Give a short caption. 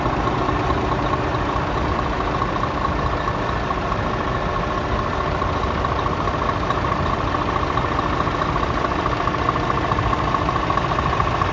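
Scania R440 truck's 12.7-litre inline-six diesel engine idling steadily.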